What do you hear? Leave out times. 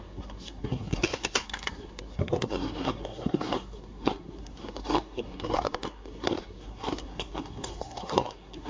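A block of coloured crunchy ice being bitten and chewed: an irregular, unbroken stream of sharp crunches and crackles.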